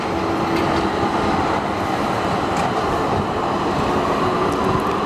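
City tram passing close by: a steady rumble of steel wheels on rails, with a faint steady hum.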